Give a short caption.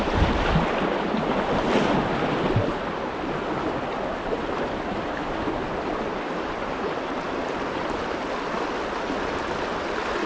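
Shallow stream running over rocks in a riffle: a steady rushing of water.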